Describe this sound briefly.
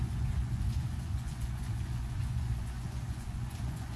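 Storm rain falling, with scattered sharp drop ticks, over a strong uneven low rumble of wind on the phone's microphone that slowly eases off.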